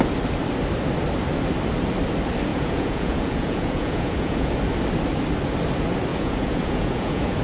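Steady rushing of water from a mountain stream, an even wash at a constant level, with a few faint high ticks over it.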